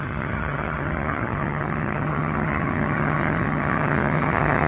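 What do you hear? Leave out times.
Jet airliner flying low overhead on final approach.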